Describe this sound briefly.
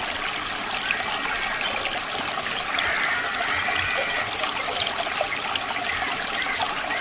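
Water flowing and babbling steadily in a small stone-lined canal, swirling past a concrete wall.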